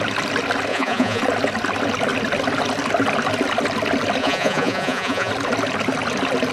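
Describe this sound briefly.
Small stream running in little cascades over rocks and splashing steadily into a shallow pool.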